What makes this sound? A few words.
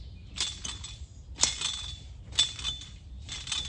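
hand tiller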